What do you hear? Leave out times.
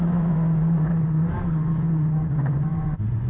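Dirt-track race car engine heard from inside the cockpit, running hard with its note easing down.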